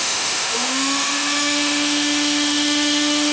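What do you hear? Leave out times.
High-powered blender with a dry grinding container milling dry beluga lentils into flour.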